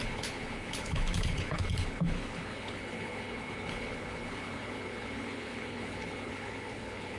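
A short burst of typing on a computer keyboard, starting about a second in and lasting just over a second.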